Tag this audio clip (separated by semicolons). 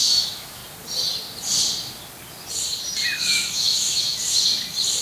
daytime; nature-ambience; Europe